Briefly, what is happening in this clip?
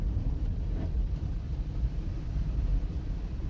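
Car driving on a wet road, heard from inside the cabin: a steady low rumble of engine and tyres, with a few faint ticks here and there.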